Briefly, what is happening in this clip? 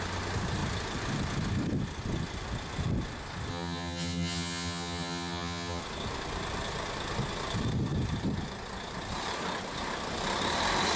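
Diesel city bus pulling away slowly from a stop, its engine running with an uneven low rumble.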